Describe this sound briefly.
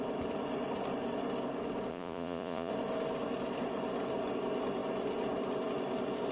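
Electric potter's wheel running at a steady speed, its motor giving a continuous hum as clay cups are thrown off the hump.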